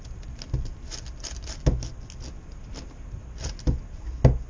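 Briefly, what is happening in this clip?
A MoYu Meilong 10x10x10 M puzzle cube being turned one-handed during centre building: irregular plastic clicks and clacks as its slices turn, a few of them sharper and louder than the rest.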